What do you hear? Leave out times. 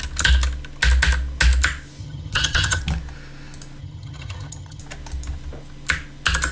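Computer keyboard keys struck in short irregular bursts of a few clicks each, with pauses between, over a faint steady low hum.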